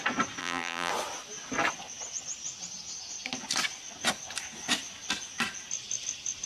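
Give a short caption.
Claw hammer driving nails into wooden planks.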